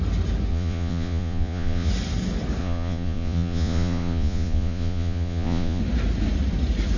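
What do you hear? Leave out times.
Freight train boxcars and covered hoppers rolling past at close range: a steady low rumble of wheels on rail, with a few sharp clanks from the cars.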